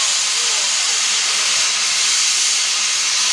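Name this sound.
steam locomotive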